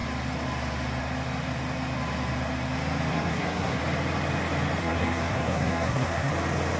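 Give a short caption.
Shantui SD16 crawler bulldozer's diesel engine running under load.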